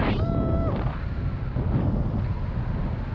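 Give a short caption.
Wind buffeting the camera's microphone during a tandem paraglider flight, a steady heavy rumble.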